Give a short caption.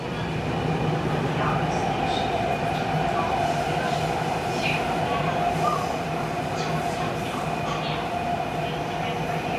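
Taipei MRT Bannan line train running, heard from inside the passenger car.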